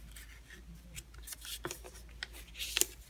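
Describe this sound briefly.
Sheet of origami paper being folded and creased by hand on a mat: faint rustling and rubbing, with a few sharp little clicks and taps as folds are pressed down.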